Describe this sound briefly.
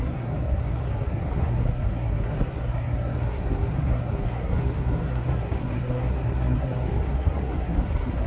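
Yamaha R15 V3 motorcycle's 155 cc single-cylinder four-stroke engine running under way, a steady low drone, as the bike picks up speed from about 38 to about 60 km/h.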